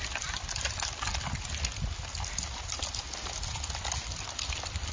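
Small plastic wheels rolling over a paving-stone footpath: a low rumble with light, irregular clicks at the joints.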